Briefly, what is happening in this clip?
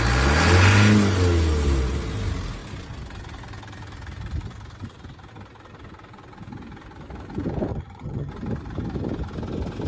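1999 Mitsubishi Canter dump truck's 4D33 four-cylinder diesel engine idling.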